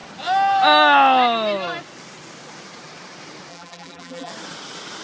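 A person's drawn-out vocal exclamation, about a second and a half long, sliding down in pitch, over a steady rush of water from the mini-golf course's waterfall.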